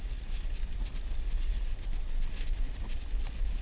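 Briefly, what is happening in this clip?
Wind rumbling on the microphone of a moving bicycle, with the hiss of its tyres rolling over packed snow.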